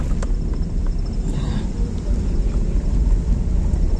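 Car in motion, a steady low rumble of engine and tyres heard from inside the cabin, with a few light knocks.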